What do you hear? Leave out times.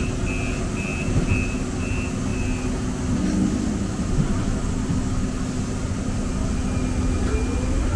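Door warning beeps of a Muni Siemens LRV4 light rail car.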